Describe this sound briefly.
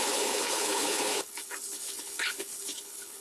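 Vegetables and noodles stir-frying in a nonstick wok.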